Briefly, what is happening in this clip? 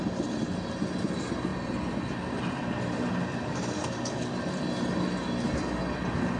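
Tank cars of a freight train rolling past close by: a steady rumble and clatter of steel wheels on the rails, with a faint steady whine underneath.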